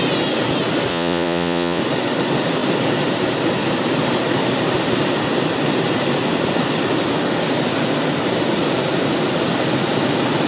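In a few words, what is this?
balloon burner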